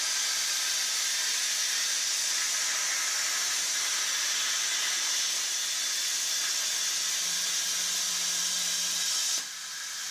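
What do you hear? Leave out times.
CNC plasma table's plasma torch cutting sheet metal.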